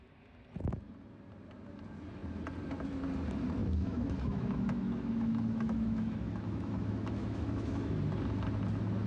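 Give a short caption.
Scania K230UB city bus's five-cylinder diesel heard from on board, pulling away and building up to a steady drone as the bus gathers speed.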